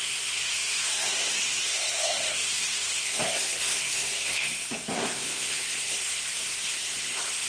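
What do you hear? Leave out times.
Dried meat and tomato sizzling in a frying pan.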